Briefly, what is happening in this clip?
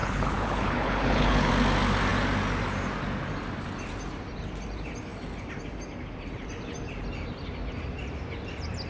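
Roadside outdoor ambience.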